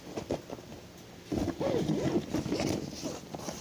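Rummaging in a bag: rustling and handling noises with scattered clicks, busiest about halfway through, and one sharp click near the end.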